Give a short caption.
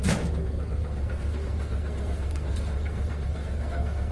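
Large diesel truck engine idling steadily, a low drone.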